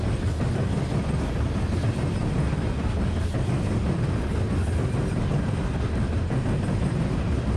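Loaded CSX coal cars of a freight train rolling past: a steady, heavy rumble of steel wheels on the rails, with no break.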